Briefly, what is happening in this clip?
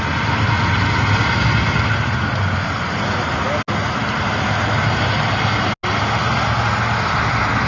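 A steady low rumble with faint voices of people in the background.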